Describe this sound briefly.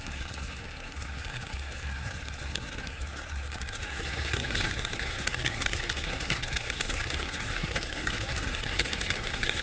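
New Bright Corvette radio-controlled car running on rough tarmac, heard from a camera mounted on the car: its battery-powered electric motor and gears whine over the rumble and crackle of the tyres on the road.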